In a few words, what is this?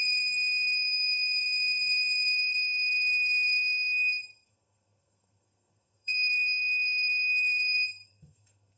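buzzer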